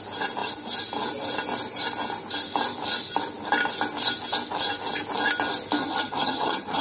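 Steel spoon stirring and scraping whole spices (black pepper, fenugreek, cumin, coriander seed) as they dry-roast in a kadai without oil, the seeds rattling against the pan in steady repeated strokes.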